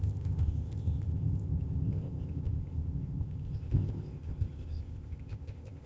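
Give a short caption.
Steady low rumble of a car driving, heard from inside its cabin, with the noise of surrounding traffic.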